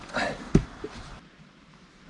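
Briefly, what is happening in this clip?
A hiker's footsteps on a steep dirt trail strewn with dry leaves: irregular steps, crunches and scuffs as he picks his way down.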